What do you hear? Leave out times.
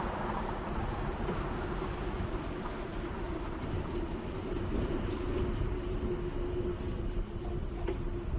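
Ride noise from a bicycle-mounted GoPro: wind rushing over the microphone and the bicycle rolling over sidewalk paving, with a steady hum throughout.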